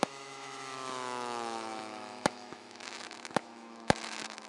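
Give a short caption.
Radio-controlled model airplane engine making several passes, its pitch rising and falling as it comes and goes. Scattered sharp firework pops and crackles sound over it.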